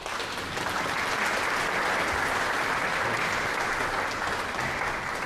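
Concert audience applauding. The clapping swells in about half a second after the start and begins to thin out near the end.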